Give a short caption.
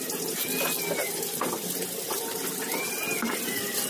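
A knife peeling unripe green bananas by hand: faint scraping with a few sharp clicks and knocks.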